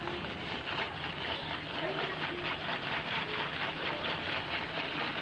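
Crushed ice and salt rattling inside a cloth-wrapped zip-lock bag shaken at about five strokes a second, starting about a second in. The shaking is what freezes the milk and cream mix in the inner bag into instant ice cream.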